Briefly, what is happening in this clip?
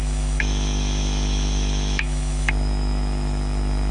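An LCD Charger TGX12 Ni-MH/Ni-Cd AA battery charger, picked up through contact microphones, gives off a steady electrical hum and buzz while charging.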